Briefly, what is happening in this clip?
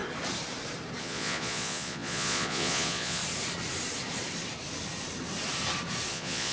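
A pad rubbing back and forth over the flat face of a maple cutting board, spreading a coat of cutting board oil into the wood.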